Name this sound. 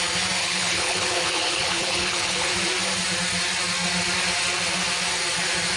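multirotor drone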